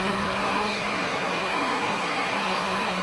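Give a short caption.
Steady drone of running engine-driven machinery, with a constant low hum that does not change in pitch or loudness.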